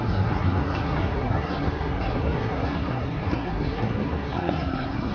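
Steady rumble of busy city street traffic, trams and cars going by, with faint short high chirps scattered throughout.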